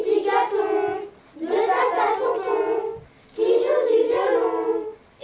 Irai, France - Ecole d'Irai
Les enfants chantent à l'école d'Irai, Zoom H6